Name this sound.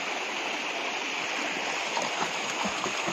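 river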